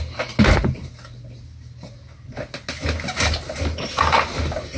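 A sharp knock about half a second in, then light scattered clicks and rustling as things are moved about on a desk.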